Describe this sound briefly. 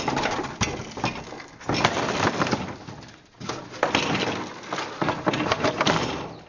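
Plastic Lifetime picnic tabletop knocking, scraping and clattering as it is carried over and set down on the boat.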